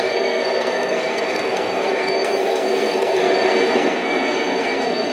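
O-gauge model freight cars rolling past on three-rail track, a continuous rumble of metal wheels on the rails.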